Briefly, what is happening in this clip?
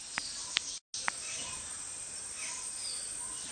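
Small birds chirping over a steady high insect hiss.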